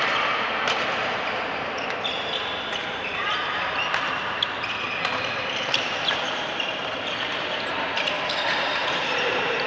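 Badminton play on a wooden court floor: sharp racket hits on the shuttlecock at irregular intervals, and short high squeaks of court shoes, over a steady hall hubbub of distant voices.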